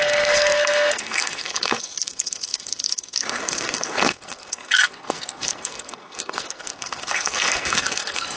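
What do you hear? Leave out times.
Alaskan Malamute chewing and licking raw meat: wet, squishy smacking and tearing with irregular sharp clicks of teeth.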